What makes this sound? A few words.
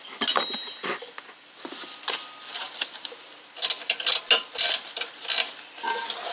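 ratchet wrench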